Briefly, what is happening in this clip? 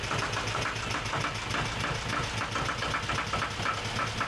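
Volvo Penta MD11C two-cylinder marine diesel running, with a fast, even beat of firing strokes.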